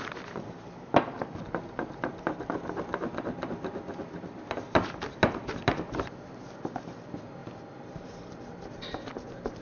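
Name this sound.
bakery work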